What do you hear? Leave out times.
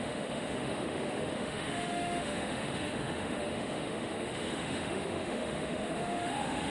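Steady rush of airflow and engine drone from an Aeroprakt A22 Foxbat light aircraft in flight, heard through a wing-mounted camera with wind on the microphone.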